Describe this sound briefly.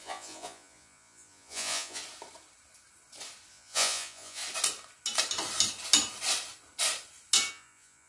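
Stainless steel tongs clinking and knocking against the rim and sides of a stainless steel saucepan as food is lifted out and vegetables are dropped into the water, in irregular sharp clanks.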